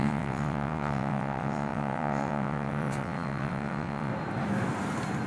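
Steady outdoor background noise with a few faint clicks, one sharper click about three seconds in.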